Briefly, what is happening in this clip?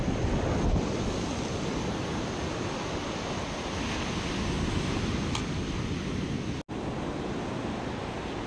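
Ocean surf breaking on the beach in a steady wash, with wind buffeting the microphone.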